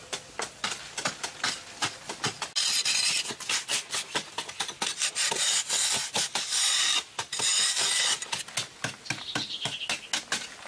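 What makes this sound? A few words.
hand tool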